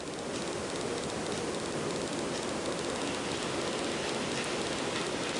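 A 52-inch Hampton Bay Renwick hugger ceiling fan running on high speed: a pretty quiet, steady whoosh of moving air with no ticks or wobble.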